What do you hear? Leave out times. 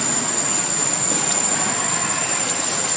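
Insects droning steadily at one high pitch.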